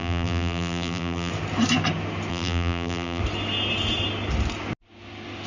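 Hands rubbing and working ghee into crumbly ground churma in a steel plate, with a few light metallic clinks over a steady low hum. The sound cuts out for a moment a little past four and a half seconds in.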